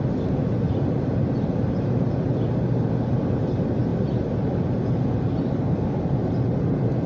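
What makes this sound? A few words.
lottery ticket scratching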